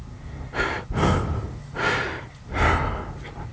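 Four quiet, heavy breaths or sighs from a person, one after another starting about half a second in, each a short rush of breath without voiced words.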